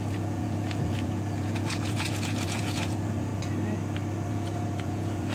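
Steady low hum, with faint scattered clicks and crackles from a pizza cutter rolling over pastry on baking paper, bunched up about one and a half to two and a half seconds in and again near the end.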